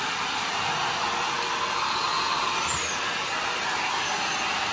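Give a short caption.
Small handheld electric hair dryer running steadily, blowing on a freshly bathed dog.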